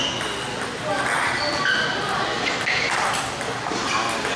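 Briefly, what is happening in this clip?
Table tennis ball clicking off rackets and bouncing on the table in irregular sharp ticks, some with a short ringing ping. There is a quicker run of clicks near the three-quarter mark, over background talk in a large hall.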